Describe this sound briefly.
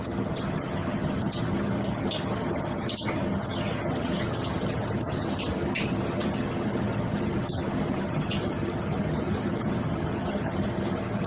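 Thin stream of tap water running and splashing onto a small turtle's shell and the tiled floor: a steady splatter with frequent irregular sharper splashes.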